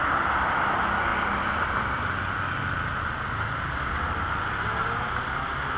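Steady street noise heard from a moving bicycle: city traffic and the ride's own rush of air and tyres, with a short knock about a third of half a second in.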